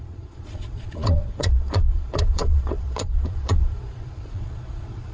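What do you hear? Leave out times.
A series of sharp metallic clicks and knocks as a connecting rod is rocked by hand on the crankshaft of an opened Sea-Doo 951 two-stroke engine.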